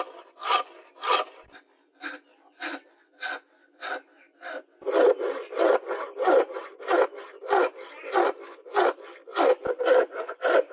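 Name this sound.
hand saw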